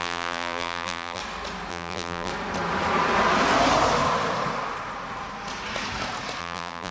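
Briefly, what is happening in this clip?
A car driving past.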